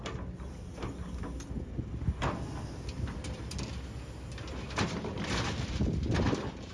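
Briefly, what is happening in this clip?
Hydraulic crawler excavator's diesel engine running under load while its steel bucket scrapes and knocks against broken reinforced concrete and rubble.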